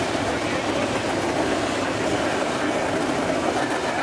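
Freight train rolling past close by, a boxcar and then double-stack container cars: a steady, loud noise of steel wheels running on the rails.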